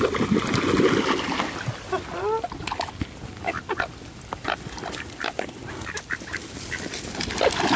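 A flock of American coots calling, with many short scattered calls and a few brief gliding calls about two and a half seconds in.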